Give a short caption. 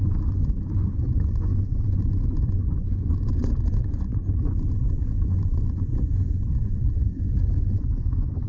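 Cyclocross bike ridden fast over bumpy grass: a steady, rough rumble of tyres and frame vibration with small knocks, picked up by a camera mounted on the bike.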